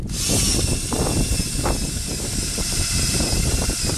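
Corded electric drill running steadily at full speed, boring a bolt hole into a wooden railroad tie; the whine starts just after the beginning and cuts off near the end, with wind rumbling on the microphone throughout.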